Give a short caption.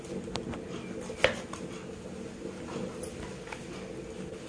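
A knife slicing through tomatoes on a wooden cutting board.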